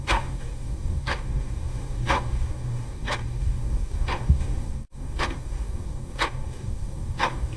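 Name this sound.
clock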